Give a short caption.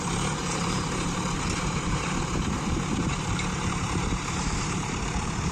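Mahindra 585 Yuvo tractor's diesel engine running steadily under load in medium gear with four-wheel drive engaged, pulling a tine cultivator through hard, dry soil.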